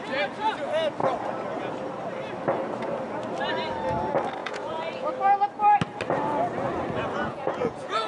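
Several voices shouting and calling to one another during soccer play, with a few sharp knocks scattered among them.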